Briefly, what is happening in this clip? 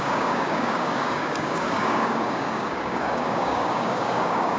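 Steady rushing background noise of distant road traffic, swelling and easing slightly, with a few faint clicks.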